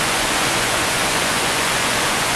Fountain's - B Cente41.88N-87.61W
Recorded on Zoom H4N. Listening to the stepped waterfall from below on the West side of the fountain.
IL, USA, 14 June 2017